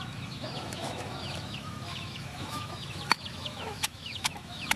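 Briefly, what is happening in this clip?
Stone pestle pounding in a stone mortar.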